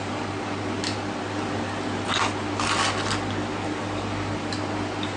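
Cooling fan running with a steady hum, under small clicks and clatter of hard plastic parts being handled. The sharpest click comes about two seconds in, followed by a short run of clicks, then a few faint ticks.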